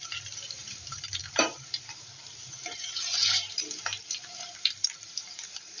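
Fried potato pieces being scooped out of hot mustard oil in a nonstick frying pan and dropped into a glass bowl: scattered clicks and knocks, the sharpest about one and a half seconds in, over a faint sizzle of oil.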